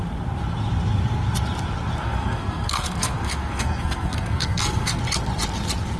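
Dry cereal loops crunching and clicking as a raccoon picks them out of a hand with its paws and eats, a quick string of sharp crisp clicks starting about two and a half seconds in. A low steady rumble runs underneath.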